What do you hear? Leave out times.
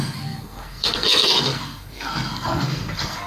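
A silvery metallic cat wand toy rattling and scraping as it is rubbed over a cat's fur. The sound comes in several uneven bursts of rustling with a few sharp clicks between them.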